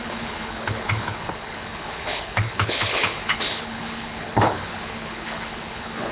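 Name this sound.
hammer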